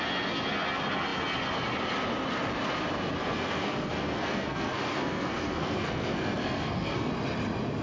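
Twin-engine jet airliner climbing out after takeoff, its jet engines at high power: a loud, steady rush with a faint high whine over it.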